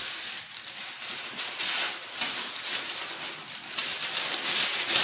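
Baking paper rustling and crinkling as a sheet is pulled out of its box, with uneven rustles that grow louder near the end.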